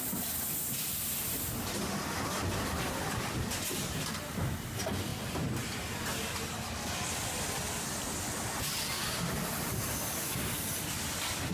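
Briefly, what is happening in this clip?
Automatic high-frequency PVC welding machine cycling: a steady machine din with repeated knocks and clanks from the press and table, and several hissing releases of compressed air.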